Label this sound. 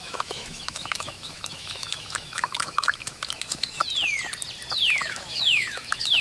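bird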